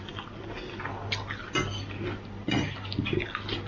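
A metal fork clicking against a ceramic plate while picking up salad: two sharp clinks, about two and three seconds in, with fainter ticks between.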